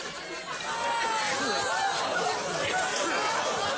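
Several voices talking over one another in indistinct chatter.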